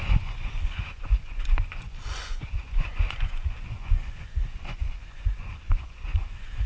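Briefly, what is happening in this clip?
A mountain bike's chain being handled and put back on, with scattered metallic clicks and rattles, over wind rumbling and rubbing on a chest-mounted camera's microphone.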